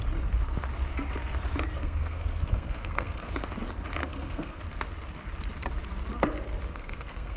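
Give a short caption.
Wind buffeting the microphone in a steady low rumble while riding a bicycle, with scattered sharp clicks and crackles from the rough track.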